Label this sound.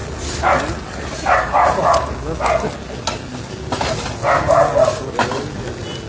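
dog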